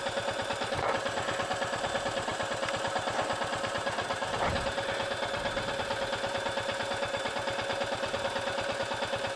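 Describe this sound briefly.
Royal Enfield Meteor 350's single-cylinder engine idling with an even, steady putter.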